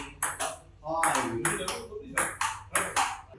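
Table tennis rally: a plastic ball clicking sharply off paddles and the table in quick succession, about two or three hits a second, over a low room hum. The rally sound stops abruptly near the end.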